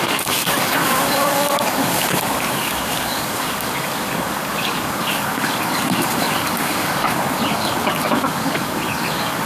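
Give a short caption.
A flock of domestic chickens clucking on and off in short, scattered calls, with a few sharp taps among them.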